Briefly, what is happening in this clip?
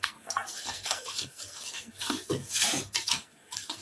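Utility knife slitting the packing tape on a cardboard shipping box: irregular scratchy cutting and ripping strokes.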